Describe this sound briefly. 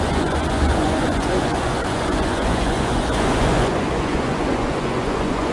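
River rapids rushing in a steady noise of white water.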